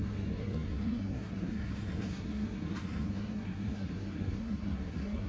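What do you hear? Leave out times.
Steady low mechanical hum and rumble with a constant tone, like a motor running without pause.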